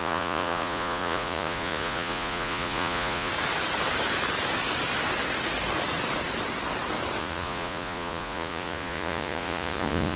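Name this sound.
rain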